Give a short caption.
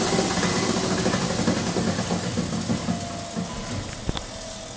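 Polymer Systems B.T.P. Silenator plastics granulator running down.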